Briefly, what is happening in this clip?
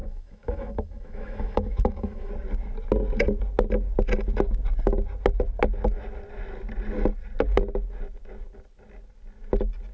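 Muffled low rumble of water moving around an underwater camera, with many clicks and knocks as its housing bumps and scrapes.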